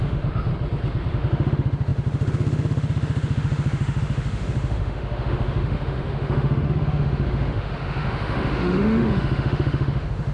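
Motorcycle engine running steadily while the bike is ridden, with an even, rapid firing pulse. A brief rising-and-falling tone sounds about nine seconds in.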